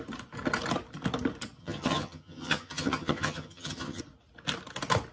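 Close, rapid tapping and clicking in irregular runs with brief pauses, the kind of tapping sound played as ASMR.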